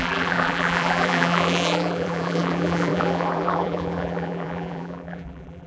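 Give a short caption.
Rally cars, among them Renault 5s, passing one at a time at speed on a special stage, engines at high revs. Three passes: each engine note swells.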